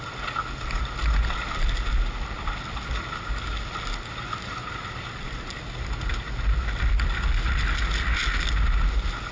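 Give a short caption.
Storm wind gusting and buffeting the microphone in surges, over a steady hiss of wind.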